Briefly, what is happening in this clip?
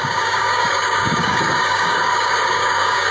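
Electric drive of a Freedom Sciences powered turning seat running steadily, a level hum, as the seat swings out through the truck's door opening.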